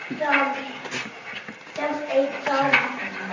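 A child's voice making pitched sounds without clear words, in two stretches, with a few sharp clicks and clatter.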